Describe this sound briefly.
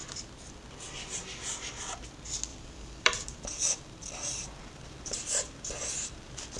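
Black Crayola washable marker drawing on paper: short, irregular scratchy strokes, with a few sharp clicks in between.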